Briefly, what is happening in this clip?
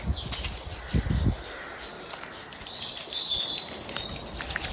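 Wild birds chirping and singing in the background.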